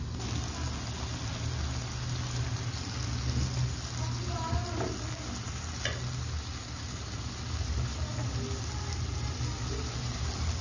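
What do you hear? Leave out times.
Marinated chicken pieces sizzling in oil in a pan over low heat, being stirred with a spatula. The spatula knocks sharply against the pan a couple of times.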